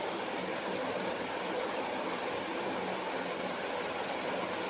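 Steady, even rushing background noise with no breaks or distinct events.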